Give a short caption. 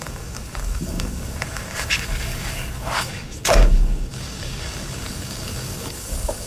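Thin pancake batter sizzling faintly in a nonstick frying pan.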